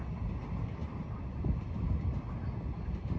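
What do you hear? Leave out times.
Empty freight train wagons, yellow log and container flats, rolling past: a steady rumble of steel wheels on rail with scattered clicks and clatter over the rail joints.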